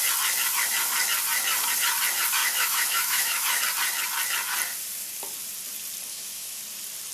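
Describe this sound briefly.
Food sizzling and frying in a pan on the stove.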